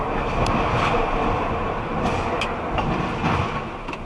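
Steady road noise of a moving vehicle picked up by its dashcam, with several sharp clicks and knocks.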